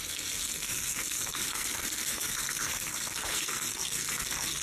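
Ground-beef patties frying in hot oil in a pan: steady sizzling and bubbling with fine crackles. The patties are browned and done.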